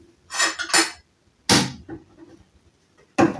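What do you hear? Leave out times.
Dishes and cutlery handled on a kitchen counter: about five sharp clinks and knocks.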